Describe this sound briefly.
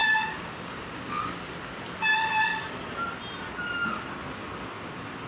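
Steady hiss of heavy rain on a wet street, with road traffic.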